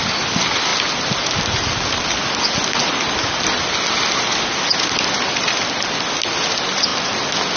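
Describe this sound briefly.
Log campfire of two stacked logs (a nadya) burning, with scattered crackles and sharp pops over a steady high hiss.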